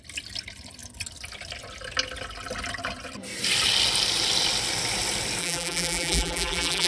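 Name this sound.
water tap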